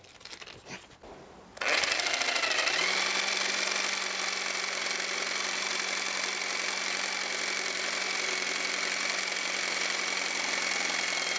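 Jigsaw with a new, sharp wood blade cutting through a soft pine board. After a couple of seconds of light handling the saw starts and runs steadily at a constant pitch through the cut.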